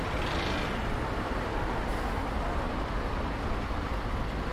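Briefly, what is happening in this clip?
Road traffic on wet streets: cars and buses passing, a steady low rumble with tyre hiss that swells as each vehicle goes by.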